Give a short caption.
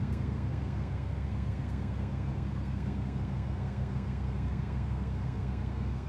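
Underfloor Perkins diesel engine of a Class 165 Networker Turbo diesel multiple unit working under power, heard from inside the carriage as a loud, steady low drone.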